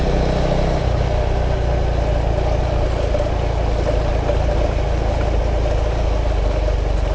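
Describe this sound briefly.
KTM 390 Adventure's single-cylinder engine running under way on a gravel road.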